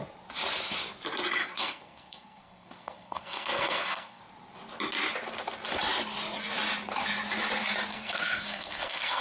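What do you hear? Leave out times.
Plastic packaging crinkling and rustling in irregular bursts as items are unwrapped, with a few sharp clicks.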